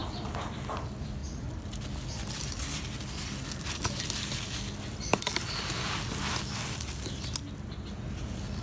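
Hands crumbling a molded block of dry, gritty sand and gravel, the grains crunching and pattering as pieces break off and fall onto a loose pile. A sharp crack stands out about five seconds in.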